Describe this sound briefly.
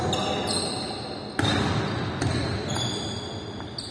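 Basketball game on a wooden gym floor: the ball bouncing and sneakers giving short high squeaks.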